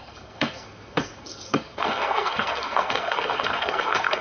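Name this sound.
stream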